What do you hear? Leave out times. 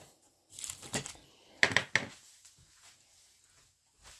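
Small plastic model-kit parts, tires among them, being handled and set down on a tabletop, with a plastic parts bag crinkling: a few brief clicks and rustles.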